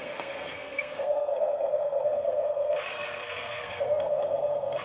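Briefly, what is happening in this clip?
Huina RC toy excavator's small electric motors and gearboxes running in turn as the boom, arm, bucket and turntable move. A steady whine starts and stops several times, alternating with a noisier, hissier gear sound.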